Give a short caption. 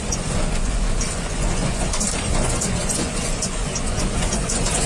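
Steady low engine drone and road rumble of a moving road vehicle, heard from on board, with scattered sharp rattles and knocks.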